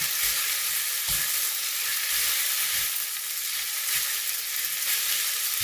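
Wide rice noodles sizzling steadily in hot oil in a pan as they are stir-fried, with soft knocks from the stirring strokes every half second or so. The sizzling cuts off suddenly near the end.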